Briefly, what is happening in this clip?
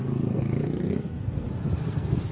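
Motorcycle engine running at low road speed, heard from the rider's seat.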